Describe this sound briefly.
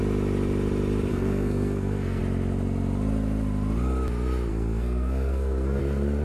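Kawasaki Ninja ZX-6R 636 inline-four engine idling.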